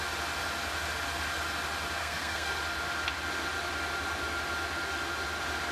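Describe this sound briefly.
Small induction heater running as it melts bronze in a graphite crucible.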